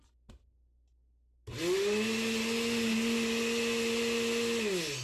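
Countertop blender with a glass jar, its lid set on with a couple of light clicks, then the motor starting about one and a half seconds in. It runs at a steady pitch while puréeing tomatoes, serrano chile and garlic without water, then is switched off and winds down with a falling pitch near the end.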